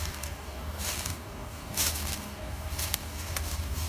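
Footsteps through grass and leaf litter on a wooded slope, several separate steps, over a steady low rumble.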